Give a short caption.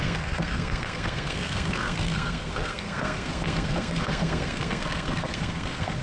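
Wind rumbling on the microphone of a camera carried on a moving bicycle, with a steady crackle and scattered small clicks and rattles.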